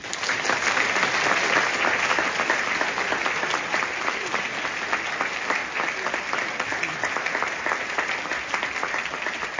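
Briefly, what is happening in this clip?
Audience applauding a string orchestra's finished piece.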